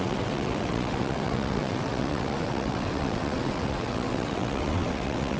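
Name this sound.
ocean surf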